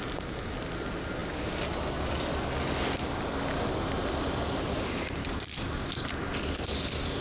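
A steady low engine rumble, with a few sharp clicks a little over halfway in.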